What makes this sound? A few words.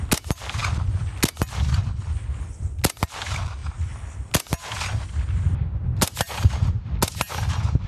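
rifle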